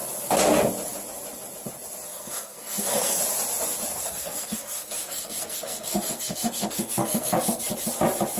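A scouring pad with a screen scrubbing a hot, wet stainless-steel cook stove top: water hissing as it steams off the hot metal at first, a loud knock about half a second in, then rhythmic back-and-forth scrubbing strokes from about three seconds in, quickening to about three or four a second.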